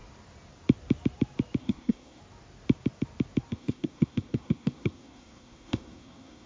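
Quick, faint taps of a stylus on a tablet's glass screen, about six a second, in two runs with a short pause between them and a single tap near the end: repeated taps on undo, taking away handwritten strokes one at a time.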